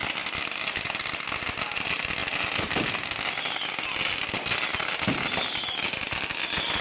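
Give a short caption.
Consumer fireworks going off.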